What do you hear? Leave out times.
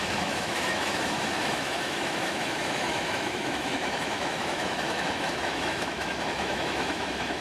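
Canadian National freight train.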